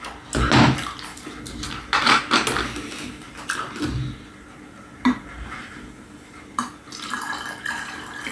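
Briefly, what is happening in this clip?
Beer poured from a glass back into a plastic bottle.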